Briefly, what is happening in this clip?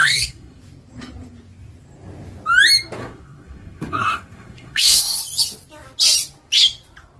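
Baby macaque crying in distress at being left alone.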